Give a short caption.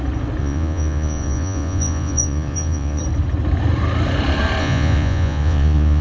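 Motorcycle riding through city traffic: a steady low engine and wind rumble.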